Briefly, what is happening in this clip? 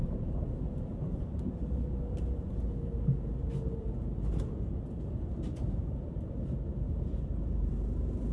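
Inside a Scania Citywide LFA articulated city bus under way.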